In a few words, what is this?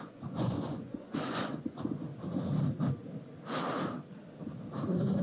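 hair rustling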